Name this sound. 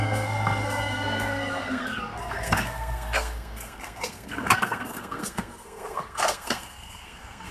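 garbage truck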